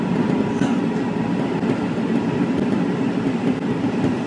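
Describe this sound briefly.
Nankai Koya Line electric commuter train running at speed, about 75 km/h, heard from inside the driver's cab. The wheels on the rails make a steady rumble, with a faint steady high tone running under it.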